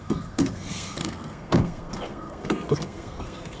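A handful of sharp knocks and clicks, the loudest a little under two seconds in, from a particleboard bookshelf being handled and rocked on the ground.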